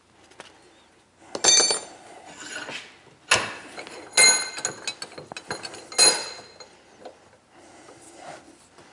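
Four sharp metal clinks, each with a short bright ring, as a steel revolver frame, its grip frame and hand tools knock against a bench vise; between the clinks it is nearly quiet.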